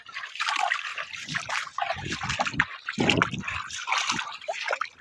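Shallow water splashing and trickling around people wading knee-deep, in irregular sloshes with a heavier splash about three seconds in.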